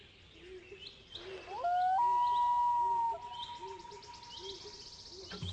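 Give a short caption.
Outdoor birdsong.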